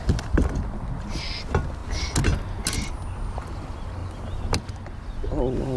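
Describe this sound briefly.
Scattered light clicks and taps as a black crappie and a plastic measuring board are handled on a boat's carpeted deck, over a low steady rumble.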